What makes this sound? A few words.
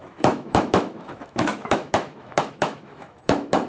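pistol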